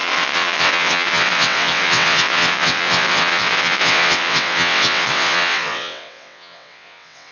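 Audience applauding, with one clapper standing out in sharp, even claps about four a second. The applause fades out about six seconds in.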